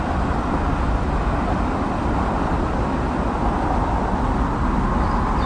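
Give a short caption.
Steady low outdoor rumble, like distant traffic and site background noise.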